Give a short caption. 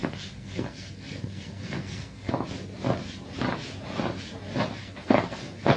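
Upright garment steamer in use on a hanging black abaya.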